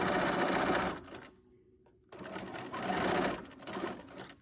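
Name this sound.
sewing machine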